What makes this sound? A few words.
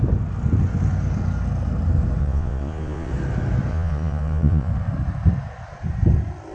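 road traffic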